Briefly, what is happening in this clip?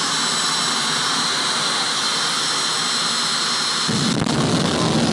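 Jet engine mounted on a show truck running with a steady high-pitched turbine whine.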